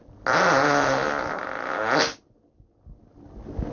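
A single long fart, a pitched buzz of just under two seconds that rises at the end and stops suddenly.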